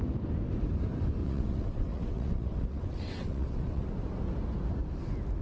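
Wind buffeting the microphone over the steady wash of ocean surf, with a brief hiss about three seconds in.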